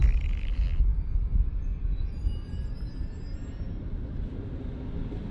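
A fart noise played through a phone's speakerphone, cutting off abruptly about half a second in. After it comes a steady low rumble of wind on the microphone and street noise.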